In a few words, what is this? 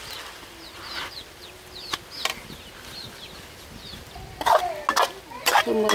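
wok spatula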